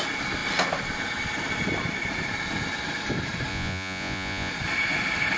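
Steady machinery drone with a high, even whine over an uneven low rumble, and a short sharp click just under a second in.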